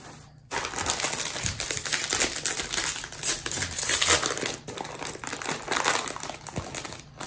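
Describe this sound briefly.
Crinkling of a Lego minifigure blind-bag packet being squeezed in the hands and opened.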